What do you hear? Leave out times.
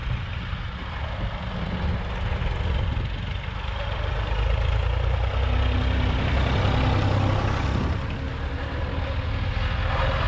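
Vintage farm tractors driving past one after another, their engines running loud and low.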